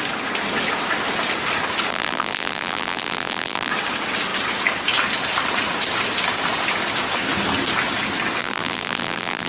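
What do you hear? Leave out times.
Steady rain falling on grass and a wet concrete sidewalk. Countless small drop hits blend into an even hiss that holds at the same level throughout.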